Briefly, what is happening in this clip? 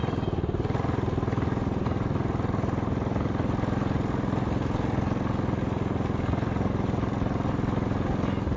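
The small single-cylinder engine of a TrailMaster Hurricane 200 mini bike running steadily.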